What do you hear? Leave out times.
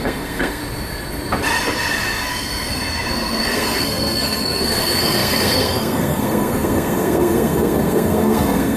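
Passenger train running, heard from an open coach door.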